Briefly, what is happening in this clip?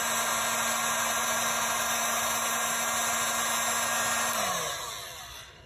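Hot air gun running steadily with a fan hum and a rush of air, shrinking heat-shrink tubing over a soldered wire joint.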